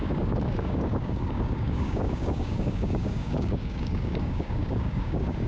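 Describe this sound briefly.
Wind buffeting the microphone of a handlebar-mounted action camera on a mountain bike riding a dirt singletrack: a steady loud rumble, with a few sharp clicks and rattles from the bike over the trail.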